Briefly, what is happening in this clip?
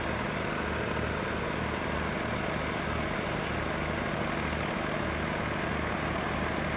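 VR Class Dv12 diesel locomotives idling while standing in the yard, a steady engine note with a regular low throb.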